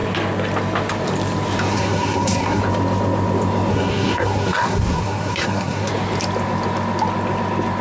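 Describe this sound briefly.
Aquarium water dripping and trickling, a tank on a continuous auto water change system, with scattered drips over a steady low hum.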